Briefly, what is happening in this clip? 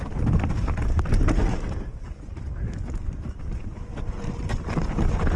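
Specialized Stumpjumper mountain bike descending a rough dirt singletrack: tyres rumbling over the ground with frequent knocks and rattles from the bike, and wind buffeting the action-camera microphone.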